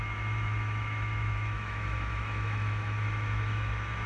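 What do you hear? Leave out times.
Paramotor engine and propeller running behind the pilot in flight, holding a steady pitch.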